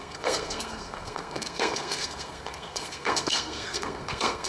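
Tennis balls struck by rackets and bouncing on a hard court during play: five sharp pops, spaced irregularly about a second apart, the loudest one about two seconds in and another near the end.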